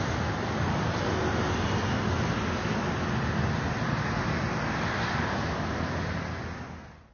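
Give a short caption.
Steady traffic on a multi-lane toll road, cars and a bus passing at moderate speed: a continuous tyre and engine rumble, with single vehicles' engine hum rising and fading as they go by.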